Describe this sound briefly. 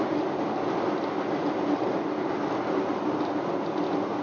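Steady road and tyre noise inside a car's cabin at expressway speed, with a steady low hum under it.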